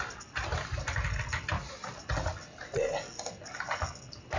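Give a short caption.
Typing on a computer keyboard: irregular keystroke clicks.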